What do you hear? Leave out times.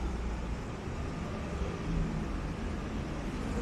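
City street traffic.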